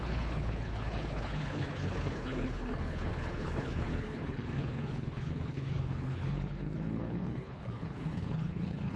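Small motorcycle engines and street traffic running close by: a steady engine hum whose pitch shifts as vehicles pass.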